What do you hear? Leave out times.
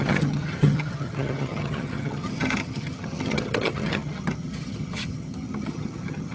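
A fishing net and its rope hauled by hand over the side of a wooden boat.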